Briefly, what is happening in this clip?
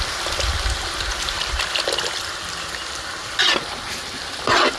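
Boiled mutton sizzling as it fries in masala on a tawa.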